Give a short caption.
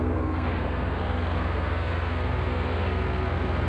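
Paramotor engine and propeller running steadily under power.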